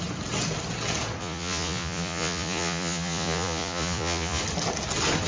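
A packaging bag rustling as it is handled and opened, in uneven scratchy bursts over a steady low hum.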